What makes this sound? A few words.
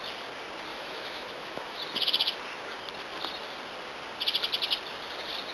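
ambient noise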